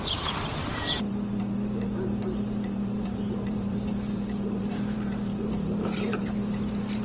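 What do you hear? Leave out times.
Voices over outdoor noise fading in.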